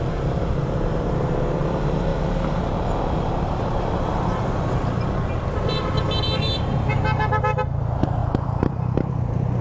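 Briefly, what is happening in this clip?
Yamaha scooter's engine running under way with road and wind noise, its note rising and falling with the throttle.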